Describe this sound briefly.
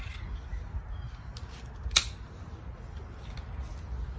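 Clicks and knocks of a convertible kayak-SUP paddle's shaft and blade sections being handled and fitted together.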